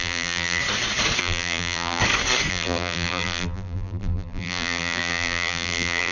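String trimmer with an edging wheel running along a grass edge, a steady motor whine over the rasp of line cutting grass. It cuts out for about a second near the middle and briefly again near the end.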